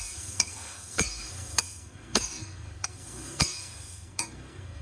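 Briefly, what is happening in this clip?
Hammer strikes tapping a new steering-head bearing part into place on a Honda PCX 160.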